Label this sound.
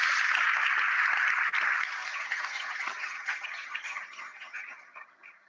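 applause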